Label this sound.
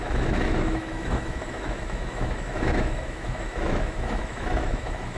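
hand mixer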